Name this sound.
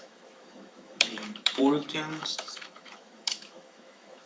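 computer keyboard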